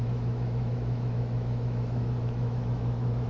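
Steady low hum over an even hiss, with no separate events: the room's background noise.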